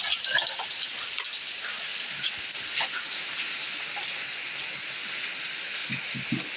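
Water splashing and dripping onto the ground from the opened drain of a Mahindra Commander jeep's radiator, a busy patter of drops that settles after about a second and a half into a steady hiss of running water. The radiator is being drained to flush out soot and rust.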